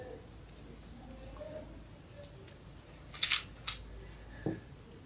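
Small metal parts of a baitcasting fishing reel clicking as its drag parts and washers are worked loose by hand: a sharp double click about three and a half seconds in, a lighter click just after, and a soft knock near the end.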